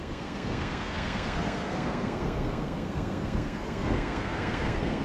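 Waves breaking and surf washing up over the sand, a steady rushing noise, with wind rumbling on the microphone.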